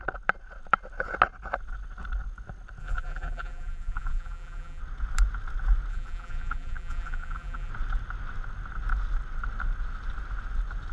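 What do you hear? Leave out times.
Mountain bike descending a rough dirt singletrack, heard from a helmet-mounted camera.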